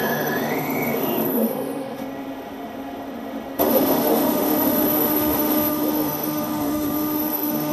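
Homemade CNC lathe running while turning a nylon rod: a steady motor whine with several steady tones from the spindle and axis drives. Shortly after a second in, some of the tones step and glide down and the sound drops for about two seconds, then the full running sound returns abruptly about three and a half seconds in.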